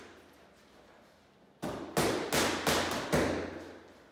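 Boxing gloves smacking into focus mitts in a fast combination: about five sharp punches in quick succession, a little under half a second apart, starting just under two seconds in after a short lull.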